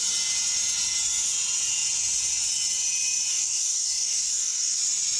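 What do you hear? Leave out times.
Abrasive chop saw cutting steel exhaust pipe.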